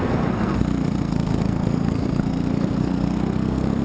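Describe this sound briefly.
Briggs & Stratton LO206 single-cylinder four-stroke kart engine at racing speed.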